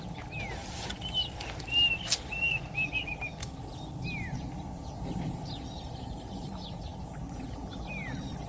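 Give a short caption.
Birds calling over steady low outdoor background noise: strings of quick high chirps and single downward-sliding notes in three bursts, with a few sharp clicks.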